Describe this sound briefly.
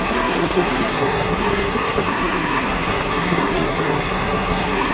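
A steady mechanical drone with a constant hum, unchanging throughout.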